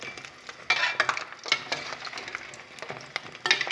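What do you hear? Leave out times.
Puff puff dough balls deep-frying in hot oil, with a metal spoon scraping and knocking against the pot at irregular intervals as they are turned, over a steady sizzle.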